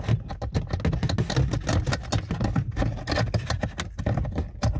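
Irregular small plastic clicks, taps and rustles of hands working a wiring plug back into the body module under a Ford Transit's dashboard.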